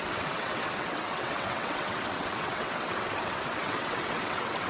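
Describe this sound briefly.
Shallow mountain creek rushing over rocks, a steady water noise recorded just above the surface.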